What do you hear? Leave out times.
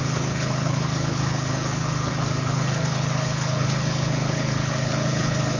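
A small fishing boat's engine running steadily with a constant low hum, with a couple of faint clicks over it.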